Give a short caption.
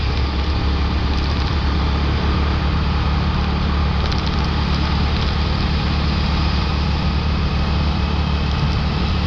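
A motorbike running steadily at riding speed, with a constant low drone of engine and road noise.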